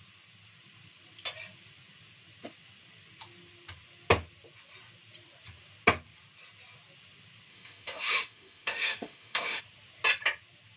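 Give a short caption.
Kitchen knife chopping frog pieces on a wooden chopping board.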